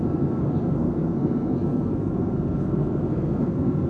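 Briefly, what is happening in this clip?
Steady cabin noise of a Boeing 737-700 on approach: its CFM56-7B engines and the airflow around the fuselage make an even low rumble, with a thin steady whine running over it.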